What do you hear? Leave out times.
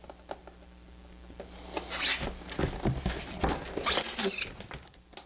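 Stiff panel inserts being handled, folded and pressed into place inside a fabric carrying bag.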